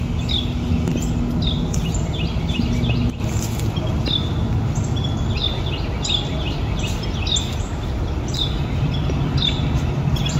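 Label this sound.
bird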